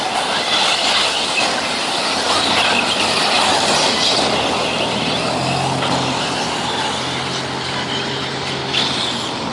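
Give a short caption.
1/8-scale electric RC buggies racing on a dirt track: tyres scrabbling on loose dirt and electric motor whine.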